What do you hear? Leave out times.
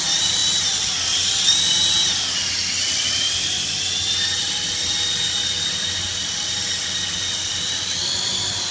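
Electric motors and contra-rotating rotors of a small radio-controlled coaxial model aircraft whining in flight.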